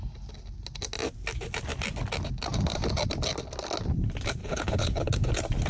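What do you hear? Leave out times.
Scissors cutting a thin plastic water bottle: a run of snips with the plastic crackling and crinkling.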